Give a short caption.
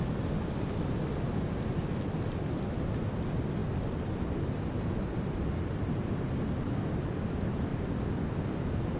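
Wind rumbling on the microphone over the steady wash of ocean surf.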